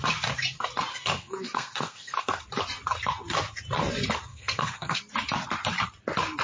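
Horse's hooves striking a paved road in quick, irregular clicks, about three to four a second, as the horse prances and rears on a lead rope.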